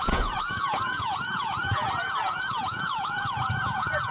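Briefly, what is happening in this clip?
Several police car sirens sounding at once.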